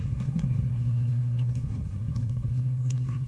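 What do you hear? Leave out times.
Steady low hum of an idling car engine, holding an even pitch throughout.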